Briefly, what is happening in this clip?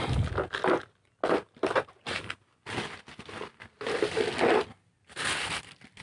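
Plastic courier-bag packaging crinkling and rustling as it is handled, in irregular bursts with short gaps and a few sharper cracks.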